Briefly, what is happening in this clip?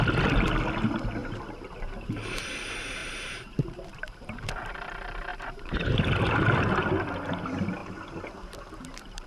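Scuba diver breathing on an open-circuit regulator underwater: a hiss of inhalation through the demand valve alternates with a rumble of exhaled bubbles, about five breaths in a slow, even rhythm.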